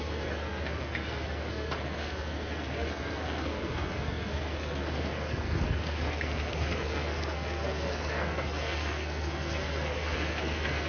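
Beef chapli kababs deep-frying in a wide pan of hot oil: steady sizzling and bubbling with small scattered crackles, over a low steady hum. A brief bump about halfway through.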